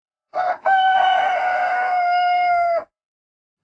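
Rooster crowing: one short note, then a single long held call of about two seconds that sags slightly in pitch at the end.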